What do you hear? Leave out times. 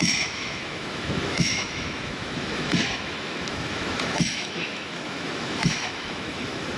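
Felling wedge being hammered into the cut of a standing tree.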